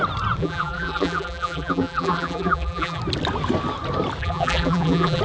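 A flock of gulls calling over the water: many short, overlapping calls, repeated constantly, with a few sharp knocks among them.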